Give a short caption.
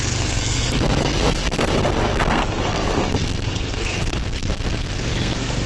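Motor scooter engine running steadily while the scooter is ridden, with rushing air noise over it.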